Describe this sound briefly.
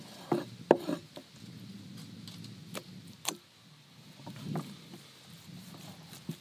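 Heavy meat cleaver chopping wild boar meat and ribs on a wooden chopping board: sharp, irregular knocks of the blade striking the wood, often several in quick succession.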